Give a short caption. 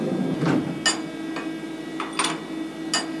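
CNC milling machine.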